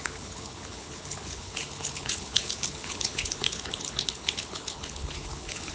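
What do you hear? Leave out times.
A cat eating wet food from a bowl: soft, scattered chewing and lapping clicks, with a faint steady hum behind.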